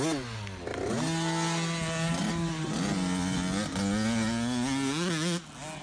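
Small green Kawasaki kids' dirt bike engine revving up and down through the gears, then running loud and steady at high revs with a slowly rising pitch as it passes close by. The sound drops away sharply about five seconds in as the bike moves off.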